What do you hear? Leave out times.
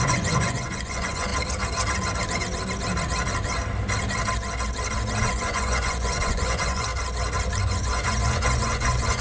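A cheap water-soaked sharpening stone rubbed back and forth by hand along the edge of a steel kitchen knife held in a vise, a continuous gritty scraping with a few short pauses.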